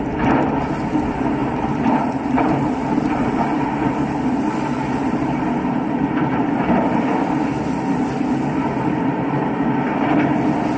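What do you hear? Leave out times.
Pilot launch running at speed: the steady drone of its engines mixed with water rushing along the hull, with a few brief louder splashes.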